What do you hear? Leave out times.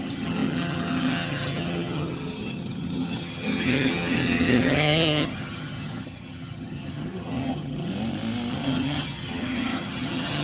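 Enduro dirt bike engines revving, the pitch climbing and dropping over and over as the riders open and close the throttle through the turns. The sound swells as a bike comes close and fades as it rides away.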